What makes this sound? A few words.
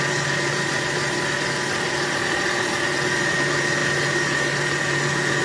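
stand mixer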